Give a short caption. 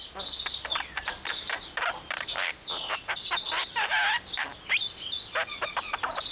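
Javan myna singing a rapid, varied stream of short chirps, whistles and gliding notes, with a couple of brief pauses.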